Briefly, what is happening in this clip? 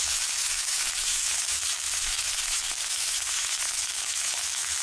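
Beef fat sizzling and crackling as it melts in a hot frying pan.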